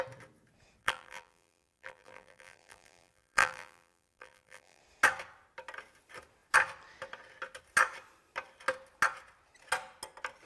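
A wrench clinking against a metal oil-line fitting at a motorcycle oil tank as the line is undone and handled. The taps are short, sharp and light, coming irregularly with short pauses between them.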